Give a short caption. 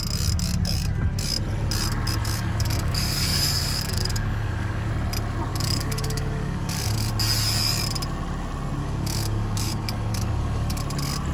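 Outboard motor running steadily at trolling speed, with irregular clicking and ratcheting from a fishing reel as a salmon is fought on a bent rod.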